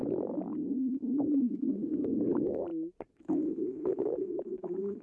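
Loud stomach growling and gurgling, a low wavering rumble that breaks off briefly a little past two and a half seconds in and then carries on.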